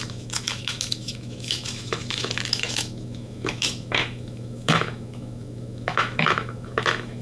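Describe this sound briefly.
Apple EarPods and their paper-and-plastic packaging handled by hand.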